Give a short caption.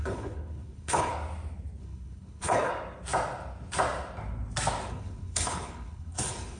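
A kitchen knife cutting green apples on a wooden cutting board.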